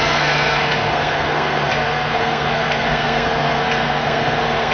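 Zonestar Z8PM4 Pro 3D printer's fans running steadily with a faint tick about once a second as its shutdown countdown runs down after a finished print. A faint whine dies away about a second in.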